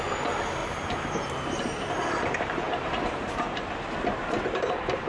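A steel watertight deck hatch being worked by hand: the metal handwheel and dog latches click and clank in light, irregular knocks, with a quick cluster of them about four and a half seconds in.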